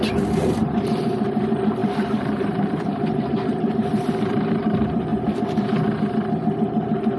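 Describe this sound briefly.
Small boat's Honda outboard motor idling steadily.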